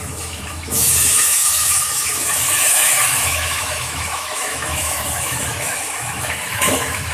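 Chopped tomatoes sizzling as they hit hot oil with frying shallots and green chillies in an aluminium pot. About a second and a half in the hiss jumps loud, then slowly settles to a steady sizzle. Near the end there is one sharp clank of the metal spoon on the pot.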